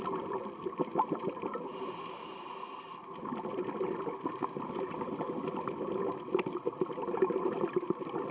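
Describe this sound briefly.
A scuba diver breathing through a regulator underwater.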